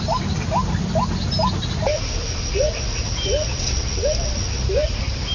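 White-breasted waterhen calling: a rapid, even series of short rising notes, about two a second, the notes dropping lower about two seconds in.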